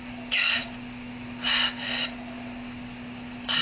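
A frightened man gasping for breath in short, sharp breaths: a loud one about half a second in, two fainter ones in the middle and another near the end. A steady low hum runs underneath.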